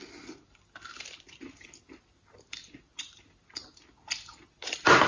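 A person chewing a mouthful of a crunchy Nature Valley Protein red fruit and peanut bar, with small scattered crunches, then a short louder noise near the end.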